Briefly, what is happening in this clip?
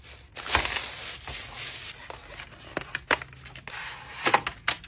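Cardboard and paper packaging being torn open and crinkled, in irregular bursts with a few sharp snaps.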